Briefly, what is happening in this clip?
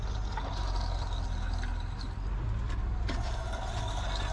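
Wheel-lift tow truck's engine running with a steady low rumble as the truck backs up to a parked car.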